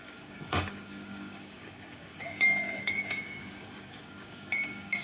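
A single sharp knock just under a second in, then a metal teaspoon clinking against the inside of a ceramic coffee mug as coffee is stirred: a run of ringing clinks from about two and a half to three and a half seconds, and two more near the end.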